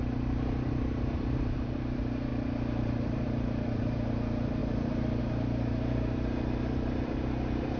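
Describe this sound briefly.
Quad bike engine running while riding, a rough low rumble.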